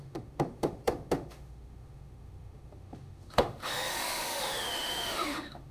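Cordless drill driving a finish screw into a composite fascia board, its motor running for under two seconds with a sagging pitch that falls away as the screw seats. It is preceded by a few sharp clicks, with a louder click just before the motor starts.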